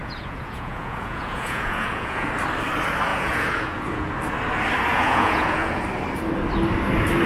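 City street traffic: cars passing one after another, each swelling and fading as it goes by. An engine hum comes up near the end as another vehicle approaches.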